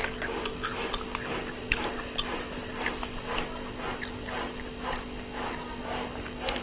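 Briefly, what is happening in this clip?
Close-up crunching and chewing of crisp papad, bitten off by hand.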